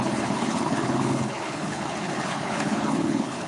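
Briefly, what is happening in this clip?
Metal spatula clattering and scraping on a large flat griddle (tawa) as it chops and stirs a bread-omelette mixture, with a steady sizzle of frying and many sharp clicks from the spatula. A low engine rumble runs underneath.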